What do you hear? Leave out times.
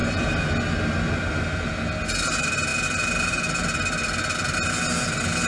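Two-stroke dirt bike engine running steadily under way on a paved road, with wind rushing over the microphone.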